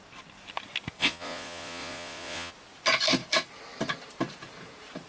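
Handling noise from the wooden trap parts: a few light clicks, a sharper click a little under one and a half seconds in, then a short clatter of wooden knocks halfway through, the loudest sound, followed by a few softer clicks.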